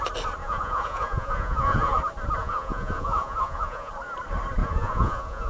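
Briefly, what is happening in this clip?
A large flock of wild geese honking overhead, many calls overlapping into a continuous clamour.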